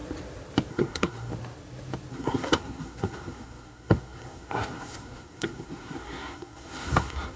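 Small clicks and scrapes of a screwdriver pushing a metal contact into a plastic Anderson Powerpole connector housing. Several short, sharp clicks are spread through the sound, the loudest about six and a half seconds in, as the contact is forced in until it seats with a click.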